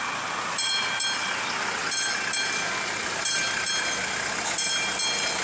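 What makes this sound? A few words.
train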